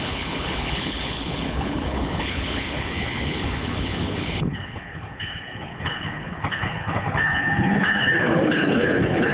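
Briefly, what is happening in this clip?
Diesel train horns from several trains in turn. First a CN freight locomotive sounds its horn as it passes, with the rumble and wheel noise of the train.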